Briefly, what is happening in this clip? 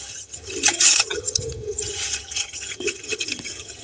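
Small knife cutting fresh radish greens on a wooden board: a few irregular crisp cuts through the stems and leaves, with leaf rustle between them.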